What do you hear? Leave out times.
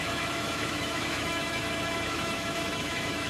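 ScanEagle drone's small piston engine running steadily at full power on its catapult launcher.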